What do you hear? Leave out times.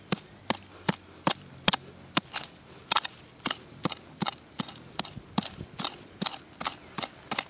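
Metal detector sounding short, high-pitched beeps in quick bursts as it is swept over a target.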